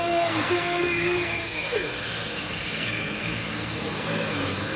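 The DAF diesel engine of a pulling tractor running hard under load as it drags the weight sled: a steady, loud engine noise, made rough and distorted by a faulty microphone. About two seconds in, a pitched tone slides downward.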